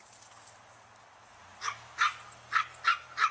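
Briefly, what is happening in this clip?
Dog barking in volleys of three to six quick, sharp barks.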